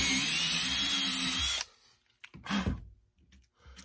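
Cordless drill boring through a steel bracket held in a bench vise, running with a steady whine, then stopping suddenly about two seconds in. A short knock follows as the drill is set down on the wooden bench.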